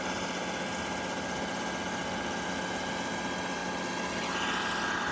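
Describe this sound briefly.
Hydraulic excavator's diesel engine running steadily as it works the boom and bucket, with a tone that comes and goes.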